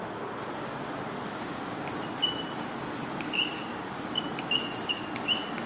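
Chalk writing on a blackboard: a run of short scratchy strokes starting about two seconds in, several of them with a thin high squeak.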